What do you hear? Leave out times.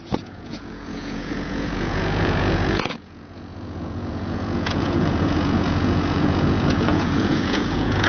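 Argos Value dehumidifier running with a steady mechanical hum.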